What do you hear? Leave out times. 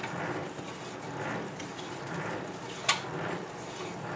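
Semi-trailer landing gear being cranked up by hand: the crank and leg gearing turn with a steady grinding and regular clicking, stroke after stroke.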